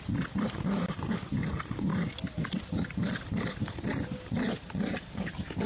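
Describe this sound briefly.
Dogs growling in play during a tug-of-war over a toy: an uneven run of many short growls.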